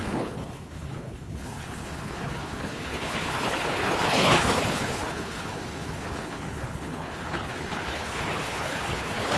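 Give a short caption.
Surf breaking and washing up a beach.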